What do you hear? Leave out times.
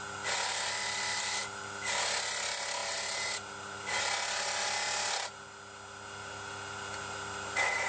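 A small electric power tool runs with a steady whine.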